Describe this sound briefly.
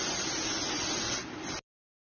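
Gas hissing through a filling nozzle into a toy balloon: a click.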